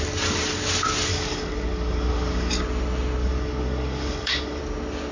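A few light clicks, then one sharp click about four seconds in, from handling a piston and connecting rod while weighing it. A faint steady low hum runs underneath.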